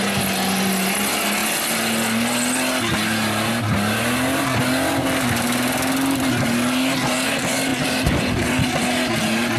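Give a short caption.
Holden VR Commodore's 3.8-litre Buick V6 held at high revs in a burnout over the steady hiss and squeal of the spinning rear tyres.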